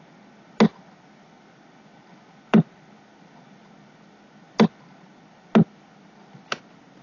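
Computer mouse button clicking five times at uneven intervals, the last click fainter.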